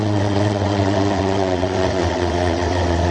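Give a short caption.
80cc two-stroke motorised bicycle engine running continuously while riding.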